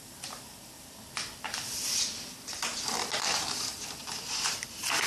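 Paper pages of a picture book rustling as they are handled and turned, a run of uneven rustles that grows busier after the first second and is loudest near the end.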